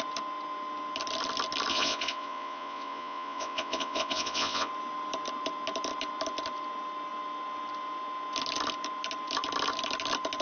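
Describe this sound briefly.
Computer keyboard being typed on in quick bursts of clicking keystrokes.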